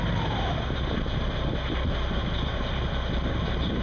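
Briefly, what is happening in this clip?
Beam trawler's engine running steadily.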